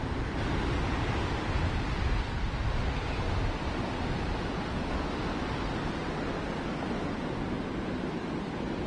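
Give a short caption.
Steady wash of ocean surf breaking on a beach, with wind noise on the microphone.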